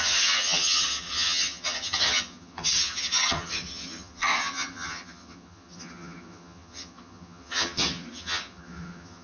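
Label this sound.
orbital sander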